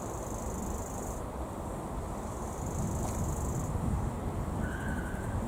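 Insects trilling high-pitched in spells of a second or more, over a steady low rumble.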